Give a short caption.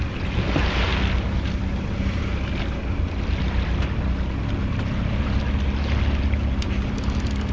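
Fishing boat's engine running steadily as a low hum.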